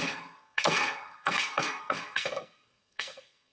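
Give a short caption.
Large kitchen knife cutting a rack of raw beef ribs apart on a round wooden chopping board: irregular knocks and taps of the blade against bone and board.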